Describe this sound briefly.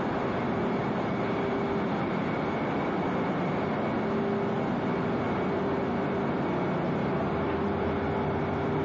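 Ship's engine-room machinery running: a loud, steady mechanical din with a constant humming tone through it.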